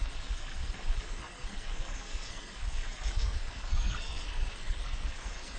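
Outdoor ambience: wind rumbling unevenly on the microphone over a steady rushing hiss, fading out near the end.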